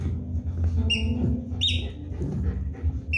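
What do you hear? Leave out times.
Squeaker in a dog's blue plush tug toy squeaking as a Yorkshire terrier chews and shakes it: about seven short, high squeaks at irregular intervals.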